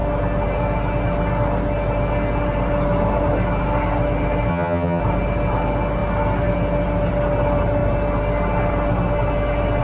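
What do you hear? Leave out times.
Liebherr LTM 1230-5.1 mobile crane running steadily: an even engine hum with several held tones over it and no change in pace.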